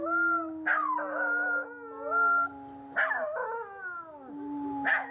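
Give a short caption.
Two Scottish terriers howling together at sirens: long, overlapping, wavering howls that break off and start again, with short yips between them. Under them runs a long, steady, slowly falling lower tone.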